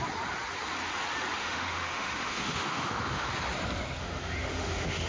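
Small waves breaking and washing up a shingle beach, with wind rumbling on the microphone. A wave swells louder about three seconds in.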